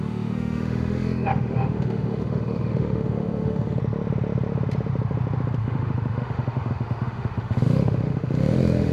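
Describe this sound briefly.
125cc pit bike engine running and revving as the bike is ridden around, its pitch rising and falling with the throttle.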